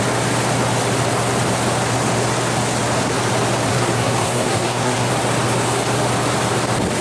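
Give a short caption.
Steady rushing of wind and water past a moving glacier cruise boat, with a low, even engine hum underneath.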